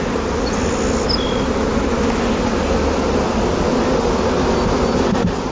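Honeybee colony buzzing steadily from an open hive box, a dense even hum of many bees. A couple of sharp clicks sound just before the end.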